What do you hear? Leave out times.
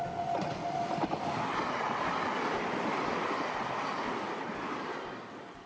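Meitetsu electric commuter train passing close by, its wheels clattering over the rails.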